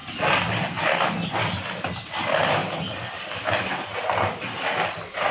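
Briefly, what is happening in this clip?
Children's inline skate wheels rolling and scraping on a rough concrete floor, in uneven strokes with a low rumble as they glide.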